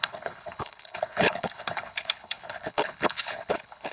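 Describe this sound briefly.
Handling noise from a PTZ camera as a thread adapter is fitted to its base for tripod mounting: a run of irregular small clicks, taps and knocks.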